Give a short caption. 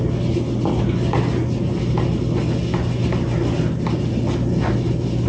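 Knife slicing through a loaf of quick bread on a plastic cutting board: soft scraping of the blade with scattered light taps and clicks on the board, over a steady low hum.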